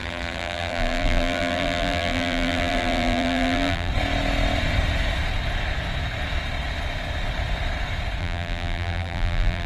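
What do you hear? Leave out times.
Yamaha off-road motorcycle engine running under way, heard from the bike itself, its pitch and loudness rising and falling with the throttle over a steady low rumble.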